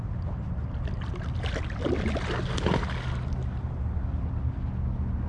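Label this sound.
fish splash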